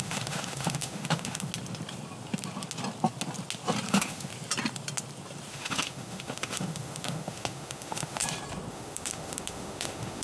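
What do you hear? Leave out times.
Wood campfire burning with large flames, crackling with many irregular sharp pops.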